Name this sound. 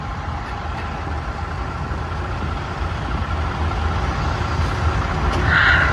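train horn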